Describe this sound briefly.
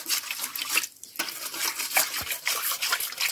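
Wire whisk beating the liquids for a bread dough (warm water, oil, eggs and sugar) in a bowl, a fast, uneven splashing with many small clicks.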